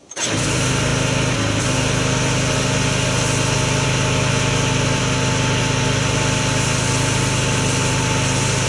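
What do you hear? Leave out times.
Water splashing as a soapy wash mitt is wrung out.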